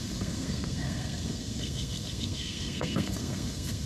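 Steady low background noise with two short, sharp clicks a fraction of a second apart about two and a half seconds in, from pins being pressed through a snakeskin into the drying board.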